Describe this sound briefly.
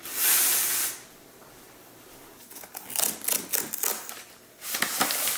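Cardboard box's perforated tear strip being ripped off, with crackling and rustling of the packaging as the macaron box is opened. It comes in several bursts with quieter gaps between them.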